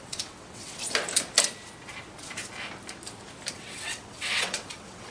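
Handling noises of an electric bike's rear wheel and axle-mounted drive motor being worked out of the frame past the derailleur: scattered clicks, light metal rattles and rubbing, with a cluster of louder clicks about a second in.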